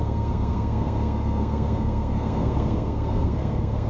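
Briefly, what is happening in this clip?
BMW R1200 GS Adventure's flat-twin boxer engine running steadily while the motorcycle is ridden along at road speed, with a faint steady whine over the low engine sound.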